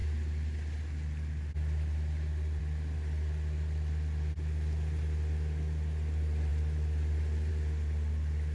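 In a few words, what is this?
boat engine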